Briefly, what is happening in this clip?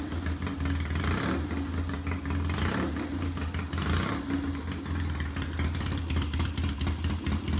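Freshly restored vintage British motorcycle engine running on its first start.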